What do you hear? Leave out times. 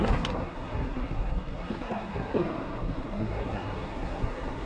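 Sea waves washing on a rocky shore, with wind buffeting the microphone.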